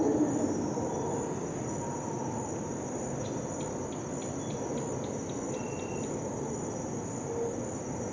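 Rainforest insects before dawn: a steady high-pitched drone that runs unbroken. About three seconds in, a quick run of around eight ticks, and a low call fades away at the start and comes back faintly near the end.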